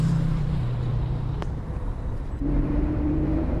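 City street traffic: engines of motor vehicles, a motorcycle among them, running as they pass close. A steady low engine hum fills the first two seconds, and a higher steady hum comes in about two and a half seconds in.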